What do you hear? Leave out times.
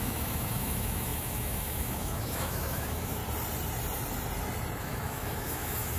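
Brazing torch flame hissing steadily on a copper line joint at a thermostatic expansion valve.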